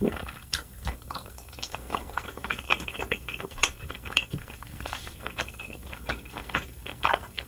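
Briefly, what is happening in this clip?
Close-miked eating sounds: chewing and wet mouth sounds from soft rice cakes and rice, with scattered clicks and taps, likely from the wooden spoon.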